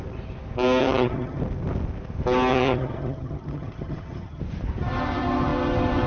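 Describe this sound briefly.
Ship's horn giving the master's salute.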